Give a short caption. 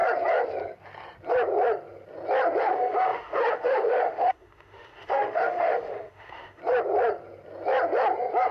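Doberman barking aggressively, in rapid runs of several barks with short pauses and a few single barks between.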